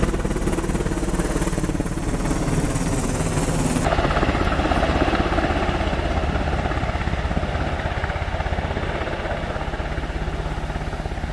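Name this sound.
helicopter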